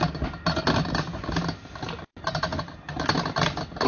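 A fast, irregular run of small clicks and taps. The sound cuts out completely for a split second a little past halfway.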